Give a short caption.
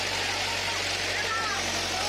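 A crane's engine hoisting an elephant in a sling.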